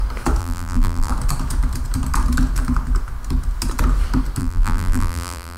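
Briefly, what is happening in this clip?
Typing on a computer keyboard: an irregular run of quick key clicks as code is entered.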